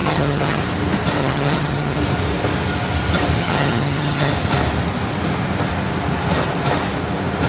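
Amtrak Acela train passing on the tracks beyond the platform: a steady rumble of wheels on rail with scattered clicks and clacks from the wheels over the rail joints.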